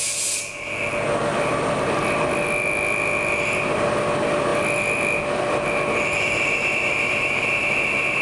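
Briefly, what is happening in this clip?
CNC milling machine's spindle running with a small end mill cutting a white plastic block: a steady machine hum under a high cutting whine that comes and goes as the cutter moves through the part.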